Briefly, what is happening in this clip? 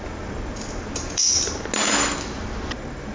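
Handling noises on a wooden workbench: several sharp clicks and knocks of small hard objects being picked up and set down.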